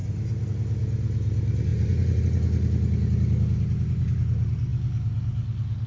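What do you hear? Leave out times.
A motor vehicle driving past.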